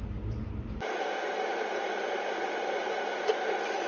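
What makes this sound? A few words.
bathroom noise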